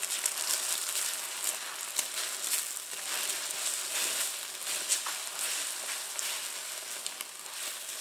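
Beaten eggs sizzling and crackling in hot oil in a wok while a spatula pushes them back and forth to scramble them.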